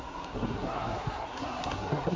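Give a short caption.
Mountain bike rolling along a dirt singletrack, picked up by a GoPro's built-in microphone: wind buffeting the microphone over a rumble of tyres and rattling bike.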